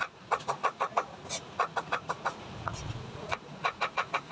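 Kitchen knife slicing a tomato on a wooden cutting board: quick sharp taps of the blade on the board, about four or five a second, in three short runs with brief pauses between them.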